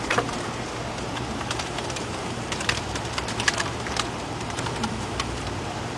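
Scattered light clicks and clinks from a hook hanger and its stacked weight plates as the load is steadied under a concrete test beam, over a steady low hum.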